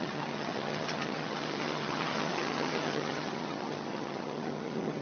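Ocean surf washing in over shallow sand: a steady rush of water, with a couple of brief high ticks about a second in.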